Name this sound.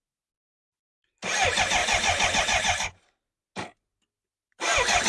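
motorcycle starter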